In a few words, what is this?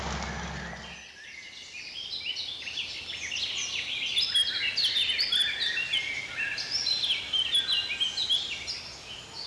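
birds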